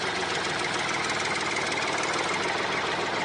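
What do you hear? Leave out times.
Small diesel engine running steadily at idle with a fast, even knock.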